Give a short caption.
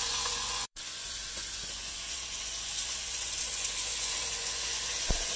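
Raw bacon strips sizzling in a hot frying pan.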